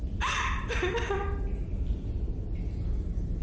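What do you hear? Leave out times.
Dark cave-ambience background rumbling low and steady, under a performer's vocal sounds.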